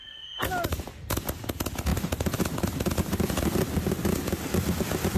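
Aerial fireworks going off in a dense, continuous barrage of rapid pops and crackle, starting about half a second in.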